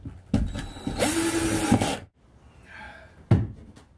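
Cordless drill driving a screw into the pod's panel: the motor spins up about half a second in, its whine rises and holds for about a second and a half, then stops. A single sharp knock follows near the end.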